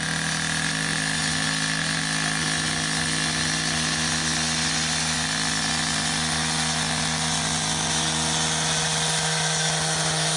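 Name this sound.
cut-off saw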